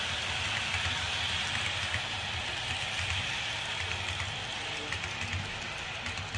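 Metal wheels of HO-scale model tank cars and a caboose rolling over the track, a steady hissing clatter with a low rumble that slowly fades as the end of the train passes.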